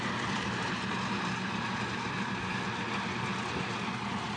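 Açaí pulping machine running steadily, grinding a batch of açaí fruit.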